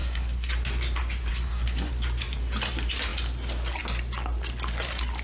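Dog chewing a crunchy marrow-filled biscuit treat: faint, irregular crunching clicks over a low steady hum.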